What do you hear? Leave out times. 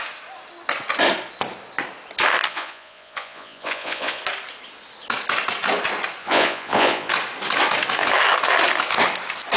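Irregular sharp clicks and knocks, some close and loud, with faint voices in the background.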